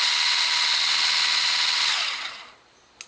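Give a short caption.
KitchenAid Pro Line cordless hand blender running with its wire whisk spinning in open air.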